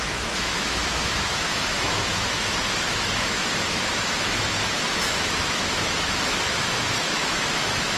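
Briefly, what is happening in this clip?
Steady low outdoor background hiss.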